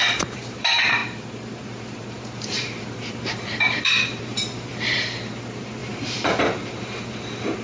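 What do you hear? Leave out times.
Dishes and cutlery being handled, clattering and clinking in about six separate, irregularly spaced knocks.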